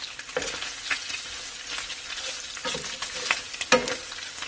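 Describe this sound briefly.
Chunks of slow-cooked pork shoulder frying in hot oil in a nonstick skillet: a faint, steady sizzle with crackles as the outsides crisp.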